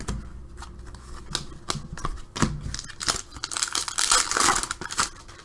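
Plastic wrapper of a basketball trading-card pack being torn open and crinkled, loudest about three and a half to four and a half seconds in. Around it are sharp ticks and flicks of cards being handled.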